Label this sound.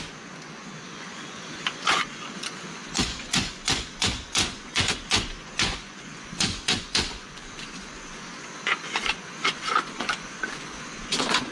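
wood knocking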